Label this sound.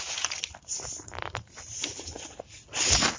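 tape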